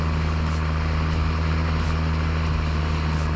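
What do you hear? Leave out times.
Deutz Fahr Agrotron MK3 150 tractor's six-cylinder 7.1-litre Deutz diesel running steadily while pushing a front snowplow.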